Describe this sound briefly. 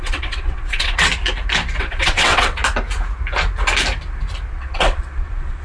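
Plastic pack wrapper crinkling and rustling as a graded card's hard plastic slab is pulled out and handled, with hard plastic clicks and knocks.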